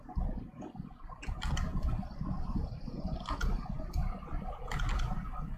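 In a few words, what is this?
pen tablet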